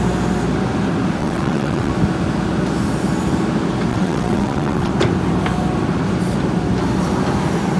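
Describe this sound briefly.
A JCB 3DX backhoe loader's diesel engine running steadily under load as the backhoe arm digs and works the soil, with a few sharp clanks from the working bucket and arm.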